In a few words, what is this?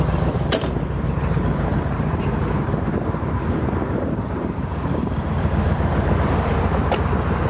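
car engine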